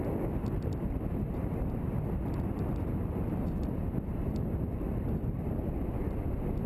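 Motorcycle riding at low speed: a steady rumble of engine and wind noise on the on-bike camera's microphone.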